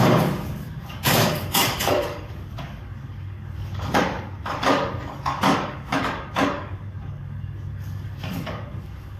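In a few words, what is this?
handling objects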